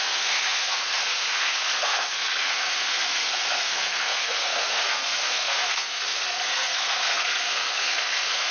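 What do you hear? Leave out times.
Belt-driven plastic shredder running and chopping scrap plastic fed into its hopper: a steady, loud rattling hiss of many small ticks from the plastic pieces, with a faint steady motor hum underneath.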